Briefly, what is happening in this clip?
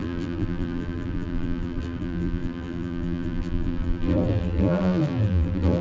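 2021 Kawasaki ZX-10RR's inline-four engine idling through a full Graves titanium exhaust.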